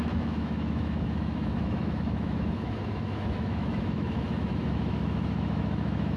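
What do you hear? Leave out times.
Motorcycle engine running steadily while riding at cruising speed.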